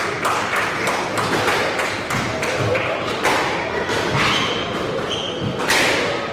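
Squash rally: the ball struck by rackets and smacking off the court walls in quick, irregular succession, with brief shoe squeaks on the wooden floor. A louder hit comes about five and a half seconds in.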